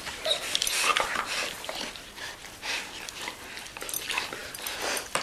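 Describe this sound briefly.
A German shepherd slurping and licking inside another dog's mouth: faint, irregular wet clicks and smacks of tongue and lips.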